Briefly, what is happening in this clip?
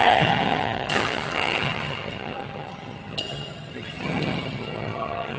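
Badminton rackets striking shuttlecocks in doubles rallies, sharp hits scattered irregularly with thuds of players' footsteps, under the chatter of players' voices in a reverberant indoor hall.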